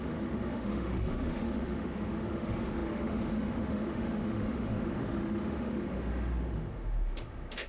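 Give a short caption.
Caterpillar 420F IT backhoe loader's diesel engine running steadily under hydraulic load while the backhoe arm is worked.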